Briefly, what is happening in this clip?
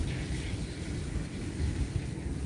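Outdoor garden ambience: a steady low rumble with a few faint, short bird chirps scattered through, some of them falling in pitch.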